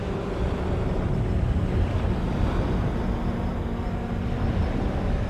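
Wind buffeting the microphone in a steady low rumble, with the even hum of a 3DR Solo quadcopter's propellers flying nearby.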